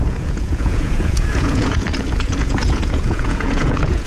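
Mountain bike descending a rocky trail at speed: wind buffeting the microphone as a loud steady rumble, with tyres running over loose stones and many sharp rattling clicks from the bike as it bounces over the rough ground.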